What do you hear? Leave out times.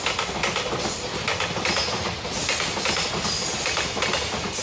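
Freight train wagons passing close by, the wheels clattering rapidly over the rail joints with a few brief high-pitched wheel squeals.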